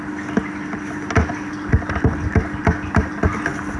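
A microscope being handled and adjusted: light clicks and knocks, about eight at irregular intervals, most of them in the second half, over a steady low hum.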